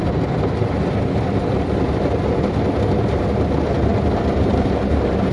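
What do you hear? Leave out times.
Automatic car wash heard from inside the car's cabin: water jets spraying against the rear window and body over a steady machinery rumble.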